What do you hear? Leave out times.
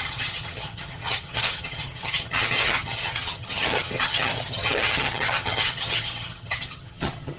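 Clear plastic bag crinkling as small foam Nerf Rival balls are poured from it into a plastic blaster hopper, with many light, irregular taps and rustles of the balls dropping in. A low steady hum runs underneath.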